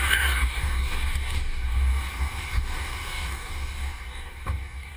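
Wind rumbling on the microphone of a camera mounted on a moving car, with the hiss of tyres spraying through standing water. It eases off over the last couple of seconds.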